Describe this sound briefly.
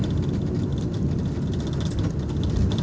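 Airliner cabin noise during the landing roll.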